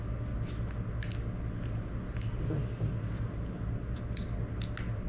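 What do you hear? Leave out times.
A steady low hum.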